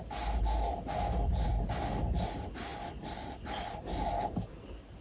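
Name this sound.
marker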